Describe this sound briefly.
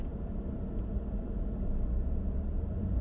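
Car being driven: steady low rumble of engine and tyre noise.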